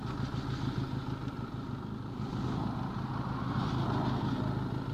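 Benelli 502C's parallel-twin engine running steadily at low revs, as at idle.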